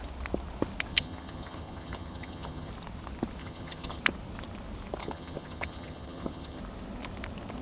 Court-St.-Étienne, Belgique - Snow is melting
On this very small road, snow is melting everywhere.